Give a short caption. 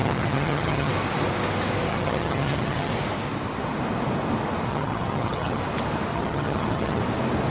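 Steady road traffic noise, with the low hum of passing vehicle engines that comes and goes.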